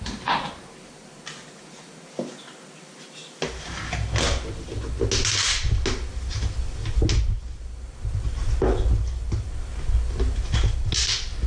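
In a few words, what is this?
plastic bucket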